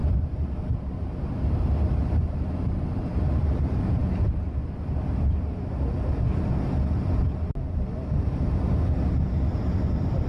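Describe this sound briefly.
Cabin noise inside an Embraer ERJ-135 regional jet taxiing: a steady low rumble from its two rear-mounted Rolls-Royce AE 3007 turbofans at taxi power, with a faint whine and a few light clicks.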